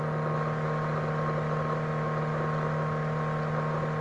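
Steady electrical hum in the recording: several unchanging tones with a faint hiss underneath.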